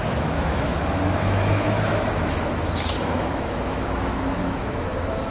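Funicular car rolling up its rails, a steady low rumble, with one sharp click about two and a half seconds in.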